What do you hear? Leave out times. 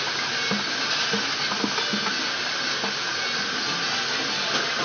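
Steady hiss of commercial bakery ventilation and oven fans, with a constant high whine running through it. A few sharp knocks stand out, about four in all.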